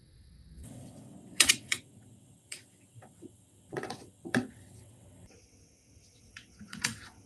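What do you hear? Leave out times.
Magnetic balls clicking together as they are snapped into place: about a dozen sharp, irregular clicks.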